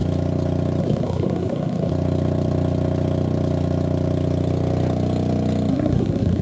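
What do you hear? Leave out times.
Car engine running steadily in gear, spinning the bare brake rotor and hub of a raised wheel.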